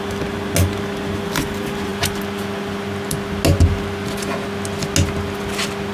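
Plastic LEGO-type bricks clicking and knocking as they are picked up, set down and pressed together by hand: about seven sharp, irregularly spaced clicks, the loudest a little past halfway.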